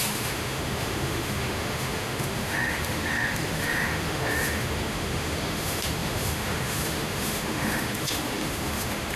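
Close-up eating sounds: chewing and sharp wet mouth clicks from eating rice pulao by hand, the loudest click near the end. Under them is a steady hiss of rain.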